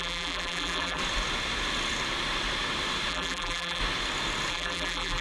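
Steady, even rushing of a white-water mountain stream in the gorge below.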